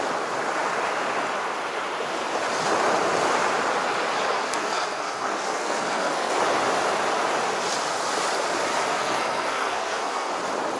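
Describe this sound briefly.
Sea of Azov surf breaking and washing up on a shelly beach.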